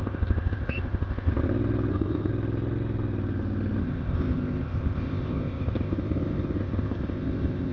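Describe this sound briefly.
ATV engine running while riding a gravel trail, its pitch rising and falling with the throttle.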